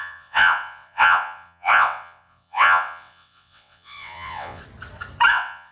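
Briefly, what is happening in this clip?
Beagle barking with its muzzle raised.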